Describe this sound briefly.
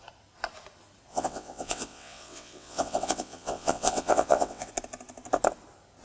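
Typing on a computer keyboard in short bursts of keystrokes.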